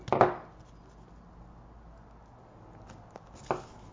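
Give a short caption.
Hand tools, scissors and needle-nose pliers, handled on a wooden tabletop.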